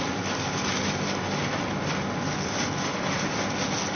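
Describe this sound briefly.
Steady background hiss with a faint low hum and scattered light crackles.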